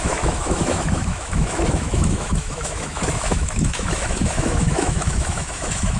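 Fish thrashing and splashing in a net crowded into shallow pond water, in irregular bursts. Wind rumbles on the microphone throughout.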